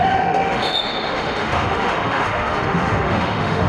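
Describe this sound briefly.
Sound of an indoor handball match: the ball bouncing on the court floor amid shouting from players and spectators, echoing in a large sports hall.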